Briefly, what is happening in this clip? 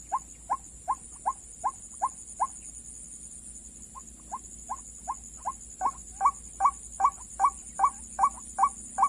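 White-breasted waterhen calls played as a lure.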